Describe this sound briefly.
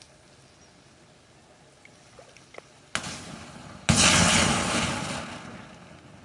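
Disposable butane lighters burning in a fire, crackling with small scattered pops.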